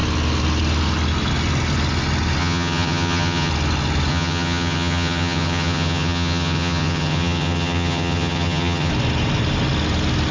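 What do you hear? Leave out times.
P-51D Mustang's Packard Merlin V-12 engine running steadily in flight, heard from inside the cockpit, with an even rush of airflow over the canopy.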